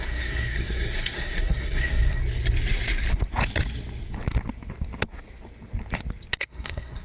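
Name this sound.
water splashing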